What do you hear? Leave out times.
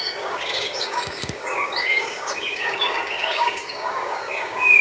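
Small birds chirping and twittering.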